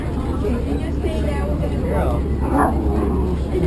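A dog barks inside a bus crowded with people and dogs, loudest nearly three seconds in, over passengers' chatter and the steady low hum of the bus engine.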